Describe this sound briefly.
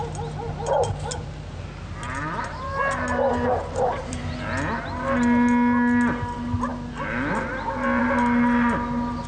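Cattle mooing several times.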